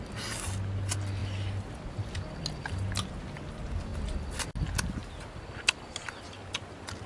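Close-up eating sounds of people chewing food taken by hand: lip-smacking and chewing heard as irregular short, sharp clicks.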